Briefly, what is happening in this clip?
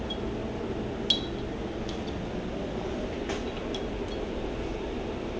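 A few small metallic clicks and clinks as a hand handles parts of a gear-head engine lathe.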